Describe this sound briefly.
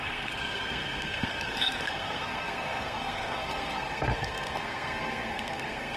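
Underwater ambience picked up by a camera in its housing: a steady hiss with faint steady whines, and a few short clicks and knocks.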